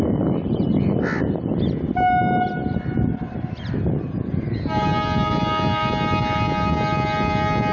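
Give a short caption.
Railway locomotive horn.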